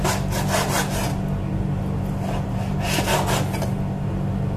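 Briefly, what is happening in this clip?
Cleaver slicing raw meat on a wooden cutting board.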